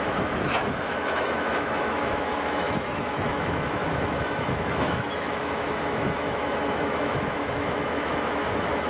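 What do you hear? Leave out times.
Diesel freight locomotives, a Conrail EMD road switcher leading a Norfolk & Western GP35, rolling slowly past with a steady engine rumble and wheel noise and a couple of sharp clicks.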